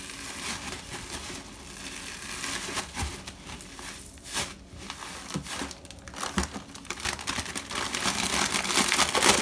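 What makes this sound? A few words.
plastic wrapper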